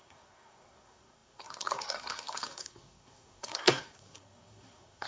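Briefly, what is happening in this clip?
Water splashing from a water dispenser's tap as a cat paws its lever.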